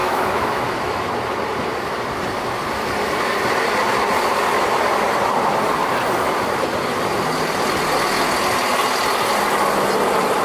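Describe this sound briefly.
A Chiltern Railways diesel multiple unit running past close by.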